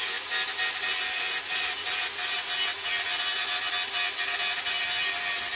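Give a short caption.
Angle grinder running against steel, grinding down a blob of weld left where the weld blew through. Its high whine holds loud and unbroken, dipping and recovering a little as the disc bites.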